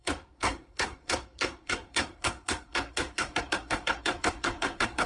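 A hammer peening a scythe blade's edge on a bench vise: about 25 even, sharp metal strikes, speeding up from about three to about six a second. This is the cold-hammering that thins the edge to sharpen it.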